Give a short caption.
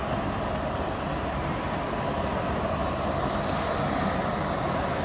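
Steady low rumble and hum of a general cargo ship's engine under way, with wind noise on the microphone.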